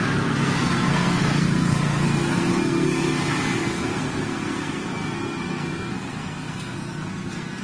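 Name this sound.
vehicle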